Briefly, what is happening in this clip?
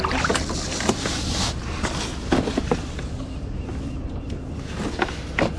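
Fishing kayak on calm water: irregular small knocks, clicks and splashes against the plastic hull and gear, over a steady low rumble.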